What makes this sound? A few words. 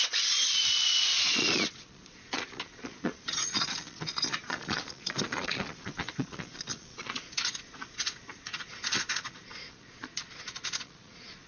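power drill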